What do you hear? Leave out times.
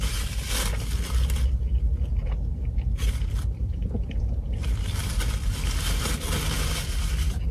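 A crispy fried chicken sandwich being bitten and chewed close to the microphone, with crunching in scattered bursts.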